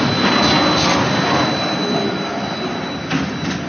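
Container freight train's wagons rolling away on the rails, the wheel and rail rumble fading steadily as it recedes, with a couple of clicks near the end.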